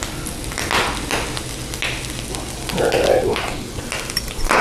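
A few scattered light clicks and knocks, then near the end a fork starts beating an egg in a small glass bowl, metal clinking rapidly against the glass.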